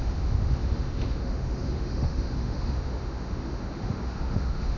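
Outdoor field ambience: a steady low rumble with a few faint high bird chirps, including a short rapid trill about two seconds in.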